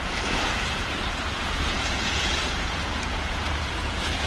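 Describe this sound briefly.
Strong wind buffeting the microphone with a steady low rumble, swelling a little with the gusts, over the hiss of wind and small waves washing on the shingle shore.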